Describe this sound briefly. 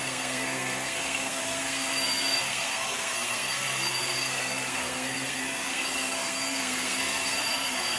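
Hoover React Powered Reach upright vacuum cleaner running steadily while pushed over carpet: a constant motor whine with several held tones over the rushing hiss of suction air.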